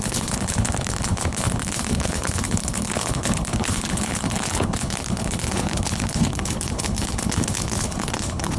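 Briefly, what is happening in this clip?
Wood campfire burning and crackling close up: a steady run of small pops and snaps, with a few louder single snaps.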